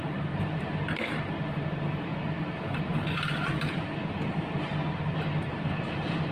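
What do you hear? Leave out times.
Light clicks and knocks from handling a sheet-metal push-button plate and its buttons and wires, about five of them spread over the stretch, over a steady low hum.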